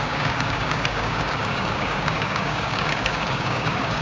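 Model railroad passenger cars rolling past on the track: a steady rolling rumble with a faint low hum and scattered light clicks.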